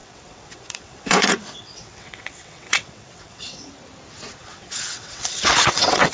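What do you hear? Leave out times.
Desk stationery being handled.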